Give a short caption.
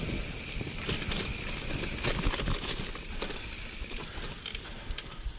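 Giant mountain bike ridden along a rooty dirt singletrack trail: a steady low rumble of tyres and wind on the camera's microphone, with constant clattering and rattling as the bike jolts over bumps. A higher hiss rises and falls in two stretches.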